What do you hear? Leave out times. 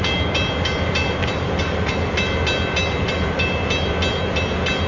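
Diesel passenger locomotive standing and idling, a steady low engine hum that neither rises nor falls.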